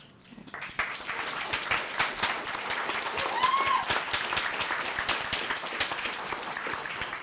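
Audience applauding after a spoken-word poem: many hands clapping, starting about half a second in and going on until near the end. About halfway through, one short whoop rises and falls above the clapping.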